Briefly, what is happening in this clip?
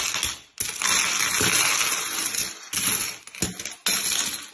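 Many euro coins clinking and sliding against each other and against broken ceramic shards as a hand rakes through the heap.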